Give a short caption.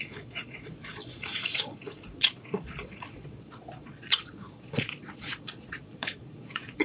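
Close-miked chewing and wet mouth sounds of a person eating shrimp angel hair pasta and crusty bread: irregular smacks and clicks.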